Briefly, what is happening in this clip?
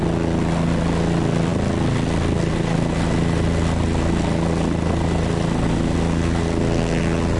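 Helicopter's turbine engine and main rotor running steadily at close range, heard from the aircraft itself.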